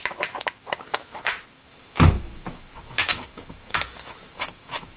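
Scattered clicks and taps of handling a cordless drill and fitting a foam polishing pad's shank into its chuck, with one heavier thump about two seconds in.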